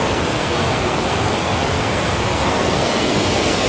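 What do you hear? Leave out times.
Water pouring over a dam spillway.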